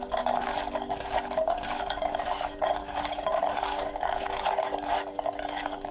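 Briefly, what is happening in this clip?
Salted bitter melon slices being kneaded by hand in a stainless steel bowl.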